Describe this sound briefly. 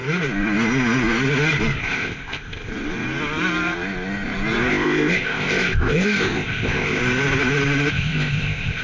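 Motocross bike engine heard from on the bike while riding, its note rising and falling over and over as the rider opens and closes the throttle.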